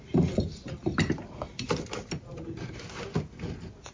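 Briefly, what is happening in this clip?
A marker scraping in short strokes across glazed ceramic tiles as layout lines are drawn on them, with small clicks and rubs of the tiles under the hand.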